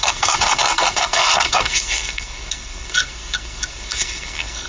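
Small spatula scraping grey filler putty: a quick run of rasping scrapes for about two seconds, then sparse light ticks and scrapes as the putty is spread onto a tin toy funnel.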